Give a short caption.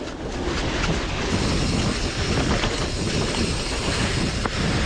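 Norco Torrent steel hardtail mountain bike riding a dirt singletrack: a steady rumble and rattle of the tyres and frame over dirt and roots, with wind buffeting the camera microphone.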